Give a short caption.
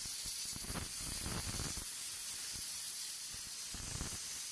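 Compressed air hissing steadily out of a Remeza belt-driven compressor's 50-litre tank through an opened valve, as the tank is bled down from about 4 atmospheres.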